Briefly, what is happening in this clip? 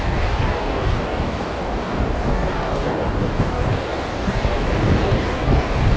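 Ocean surf breaking and washing up a sandy beach, swelling and easing with each wave, with wind buffeting the microphone.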